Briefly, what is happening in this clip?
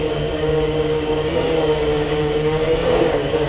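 Electric quadcopter's motors and propellers buzzing as it hovers, the pitch wavering slightly up and down as the motor speeds adjust.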